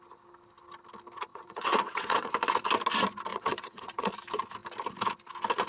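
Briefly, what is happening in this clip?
Plastic outer casing of a portable air conditioner being handled and clipped back onto its frame: irregular clusters of clicks, knocks and light rattles, with a few short quiet gaps.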